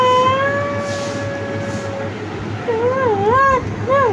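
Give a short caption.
Golden retriever whining.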